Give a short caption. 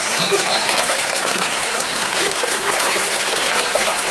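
River water running steadily over rocks, an even rushing flow.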